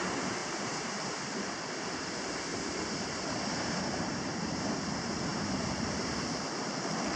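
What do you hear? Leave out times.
Ocean surf breaking and washing up the beach.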